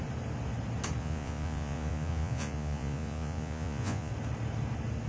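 Three sharp taps of a steel hammer on a metal drift, about one and a half seconds apart, driving a new ball bearing onto a pump shaft, over a steady low machinery hum.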